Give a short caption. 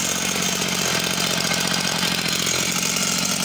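Old Husqvarna two-stroke chainsaw, thought to be a 162SE, idling with the choke off and blipped through quick revs in three bunches.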